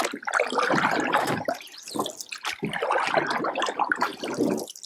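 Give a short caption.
Water splashing and trickling in uneven surges.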